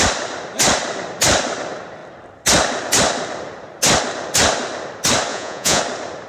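AR-15 semi-automatic rifle firing about ten shots one trigger pull at a time, at uneven gaps of roughly half a second to a second. Each shot is a sharp crack followed by a short echo that dies away.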